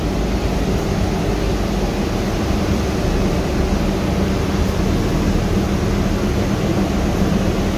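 Steady cabin noise inside a Gillig trolley-replica hybrid bus: a low hum from the drivetrain with an even hiss over it.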